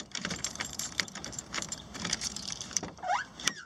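Small metal pieces jingling and clicking in quick, irregular bursts, with a short rising squeak near the end.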